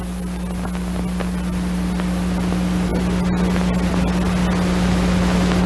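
A steady low hum with hiss and scattered faint clicks and crackles, slowly growing louder: the noise of an old film soundtrack under the opening credits.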